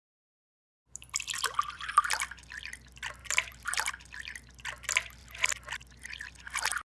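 Water dripping and splashing in repeated spurts, about two a second. It starts about a second in and cuts off suddenly near the end.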